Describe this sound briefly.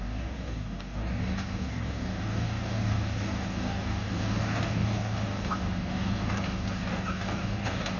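Pickup truck's 6.0-litre gas V8 running as the truck is driven.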